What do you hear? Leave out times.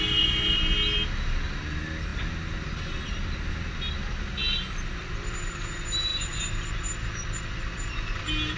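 Benelli TNT 600i's inline-four engine running at low speed in heavy city traffic, a steady low rumble. Other vehicles' horns toot briefly several times.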